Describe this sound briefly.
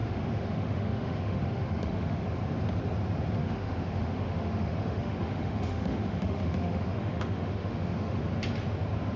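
Steady low mechanical hum of kitchen machinery, with a few sharp clicks and knocks as a ceramic dish is handled at the open microwave.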